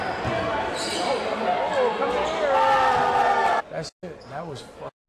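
A basketball dribbled on a gym floor during a one-on-one game, under a crowd's chatter and shouts echoing in a large hall. The sound cuts off about three and a half seconds in.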